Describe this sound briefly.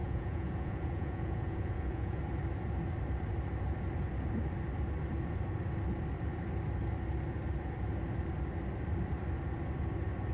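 Diesel engine of a JR Hokkaido KiHa 261 series 5000 railcar running steadily while the train travels slowly, heard inside the car.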